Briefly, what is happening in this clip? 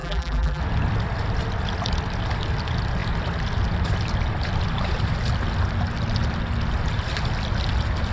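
Shallow creek water running and trickling over mud and debris, with scattered small ticks, over a steady low rumble.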